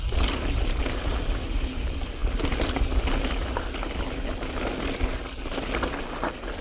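Mountain bike (2016 Specialized Stumpjumper S-Works 27.5) descending a loose, rocky trail: tyres crunching over rock, with scattered clicks and knocks from the bike and a steady low rumble of wind on the GoPro microphone.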